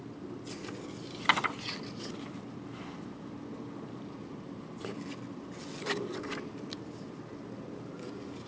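Paper banknotes, Sri Lankan rupee notes, rustling and crinkling as they are handled and turned over by hand. This comes in short spells about a second in, again around five to seven seconds in, and briefly near the end, over a faint steady hum.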